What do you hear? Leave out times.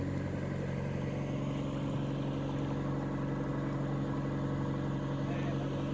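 A fishing boat's engine running at a steady cruising speed, an even drone with a low hum, with the hiss of water along the hull.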